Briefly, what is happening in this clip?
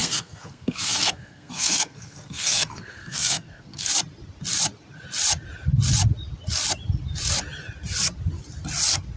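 Steel wire brush scrubbing wet, fire-charred wooden boards.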